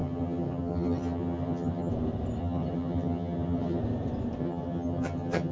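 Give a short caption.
Hamburg S-Bahn electric multiple unit running steadily along the line, heard from the driver's cab: an even rumble of wheels on rail under a steady electric hum, with a few sharp clicks scattered through.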